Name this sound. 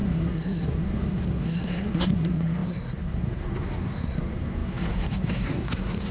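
insect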